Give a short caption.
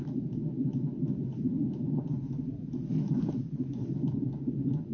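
A fetal heart monitor's Doppler speaker playing the baby's heartbeat: a fast, steady pulsing, at about 160 beats a minute.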